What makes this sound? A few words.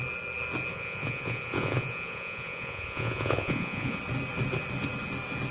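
hand mixer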